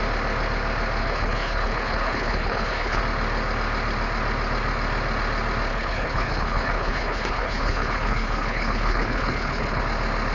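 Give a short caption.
Scania P230 truck's diesel engine running steadily to power the skip-loader's hydraulic arms as they lift a skip container onto the truck.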